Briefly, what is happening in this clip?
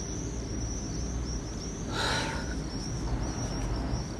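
Strong, audible breaths from a person doing yoga.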